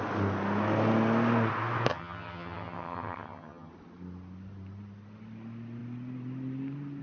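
A Ford Fiesta ST hot hatch passing on a wet road. Tyre hiss and engine note are loudest over the first three seconds, with one sharp click about two seconds in, then fade away. From about four seconds in, an engine note rises steadily as a car accelerates.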